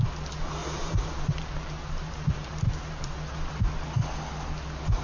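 Slow heartbeat, each beat a low double thump (lub-dub), about one beat every second and a third, over a steady low hum.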